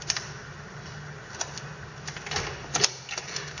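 Buttons of a door keypad lock being pressed one by one, a string of sharp clicks, with a louder click about three seconds in as the code is accepted and the lock releases.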